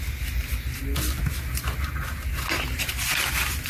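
Soft rustling of paper banknotes being handled and folded by hand, with a few light crisp snaps of the paper, the sharpest a little past halfway.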